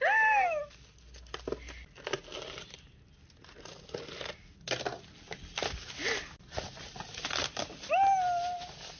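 Black plastic bubble wrap crinkling and crackling as it is slit with a cutter and torn open, then pulled off a boxed item. A short pitched vocal sound with a gliding pitch comes just after the start, and another about eight seconds in.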